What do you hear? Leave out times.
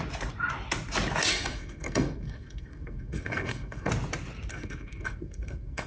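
Pages of a thin paperback book being handled and turned: scattered paper rustles and small taps.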